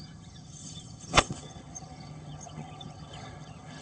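An iron club striking a teed golf ball once, one sharp impact about one and a half seconds in, with the clubhead driving through the front tee and the turf.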